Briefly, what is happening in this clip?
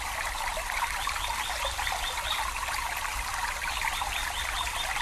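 Small tabletop aquarium waterfall trickling steadily over moss-covered stones into the water, with small splashy clicks and a low steady hum underneath.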